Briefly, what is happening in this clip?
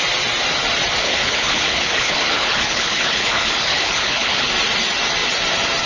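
Band sawmill running steadily, its blade ripping a slab off an old log, a constant high whine over a dense hiss.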